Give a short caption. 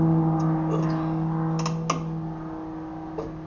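A metal part of a rear drum brake assembly ringing after a strike, one steady pitched tone with several overtones that slowly dies away. A few light metal clicks from pliers working on the brake hardware sound over it.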